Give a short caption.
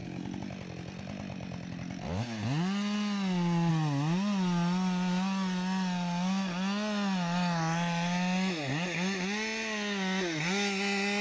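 Husqvarna 572XP two-stroke chainsaw coming off throttle and idling, with a few short blips of the throttle.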